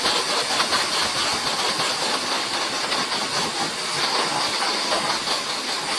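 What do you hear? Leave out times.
High-pressure washer lance spraying a jet of water onto a car, a steady hiss with a few brief louder spells.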